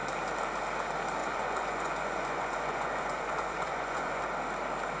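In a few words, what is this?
applause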